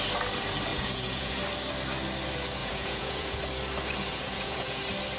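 Steady hiss of escaping steam from a steam locomotive moving slowly, with low sustained tones underneath.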